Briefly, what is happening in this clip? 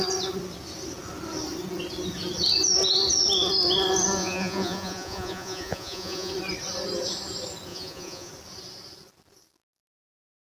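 Insects buzzing, a steady drone that wavers in pitch, with small birds twittering high above it.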